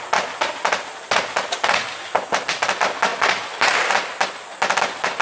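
Firecrackers going off in a long, rapid, irregular string of sharp bangs. They start a moment in and stop abruptly just before the end.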